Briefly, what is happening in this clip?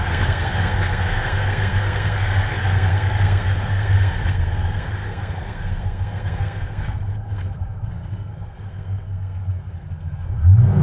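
Ford Mustang's engine and exhaust heard from a hood-mounted action camera.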